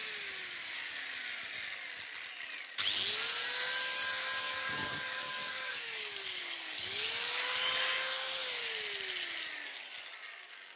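Angle grinder grinding rust off steel. The motor winds down, is switched on again about two and a half seconds in and about six and a half seconds in, each time whining up to speed and grinding with a hiss, and spins down near the end.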